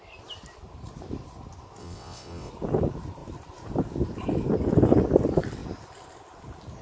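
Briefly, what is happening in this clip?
Cleaver blade crunching through the fleshy stem of an Echeveria 'Paul Bunyan' rosette.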